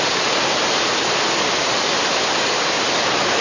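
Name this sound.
stream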